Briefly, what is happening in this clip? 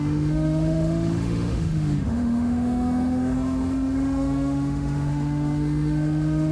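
Car engine heard from inside the cabin, accelerating hard and climbing in pitch through the gears.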